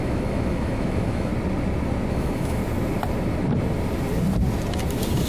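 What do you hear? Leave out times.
Storm-force wind buffeting a car in a snow squall, heard from inside as a steady low rumble that swells now and then.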